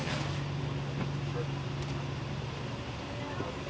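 Street traffic noise with a steady low engine hum that fades out about three seconds in.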